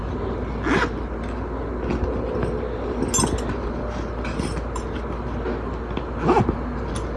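Crochet hook and yarn being handled and worked: faint rustling with three short scratchy sounds, the loudest about midway.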